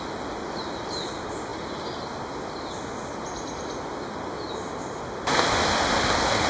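Outdoor woodland ambience: a steady background hiss with a few faint, short bird chirps, then about five seconds in it jumps abruptly to a louder, even rush of wind.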